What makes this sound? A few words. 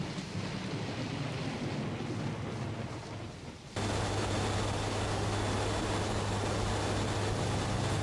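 aircraft engine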